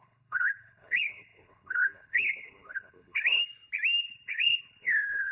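Campo troupial (corrupião) singing: a run of about nine loud, clear whistled notes, each sliding up and then held, ending on one long, slightly falling whistle.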